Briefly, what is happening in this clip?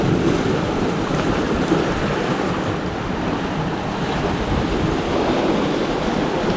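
Steady wash of sea surf against the shore rocks, with wind rumbling on the microphone.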